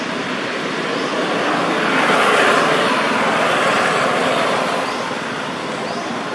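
A vehicle passing by: a steady noise with no distinct engine note swells to a peak about two seconds in, then fades away.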